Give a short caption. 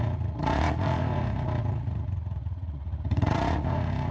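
Royal Enfield single-cylinder engine running through a hollow, baffle-less silencer: a steady thumping idle.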